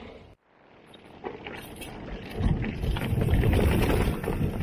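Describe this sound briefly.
Mountain bike riding down a rough dirt trail: tyres rolling over dirt, leaves and rocks, with knocks and rattles from the bike over bumps and wind rumbling on the microphone.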